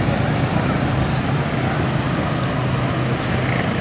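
Steady motor-vehicle noise with a continuous low engine hum.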